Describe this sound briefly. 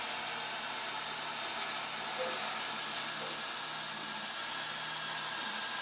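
Bandsaw running and slowly cutting through a glued-up segmented wood ring held in a chuck on a sliding jig, splitting the ring into two thinner rings. It is a steady, loud hiss of the blade in the wood, with a faint whine that drifts in pitch.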